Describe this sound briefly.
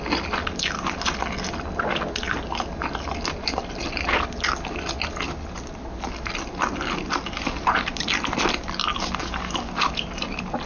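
Close-miked chewing and biting of a mouthful of spicy cold buckwheat noodles (bibim naengmyeon) with charcoal-grilled pork: a steady stream of small crunches and mouth clicks.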